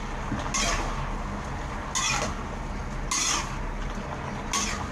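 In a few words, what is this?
spatula and pan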